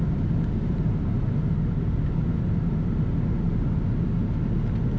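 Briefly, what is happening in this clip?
Steady low rumble of a Boeing 777-300ER's cabin in flight: the noise of its GE90 engines and airflow, heard from inside the economy cabin.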